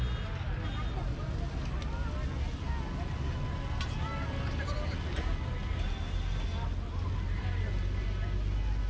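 Busy street ambience: people talking over a steady low rumble of vehicle engines and traffic, with a few sharp clicks.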